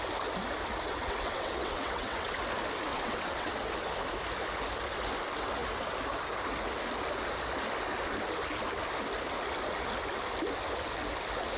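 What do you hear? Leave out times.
A fast, shallow river rushing steadily over rocks, a dense even wash of running water that the speaker calls very fast.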